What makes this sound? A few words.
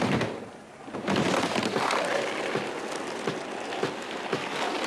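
knocking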